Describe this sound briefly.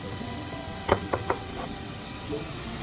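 A few light clicks as ground spices are tipped off a plate into a hot pot.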